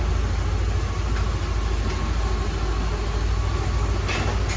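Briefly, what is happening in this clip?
A 1992 GMC Sonoma's 4.3-litre V6 running at low speed as the pickup creeps up, the low rumble growing louder as it comes closer.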